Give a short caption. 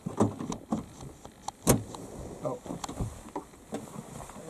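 A screwdriver scraping and clicking against a van's door frame and window seal as it is worked into the gap to pry the door open.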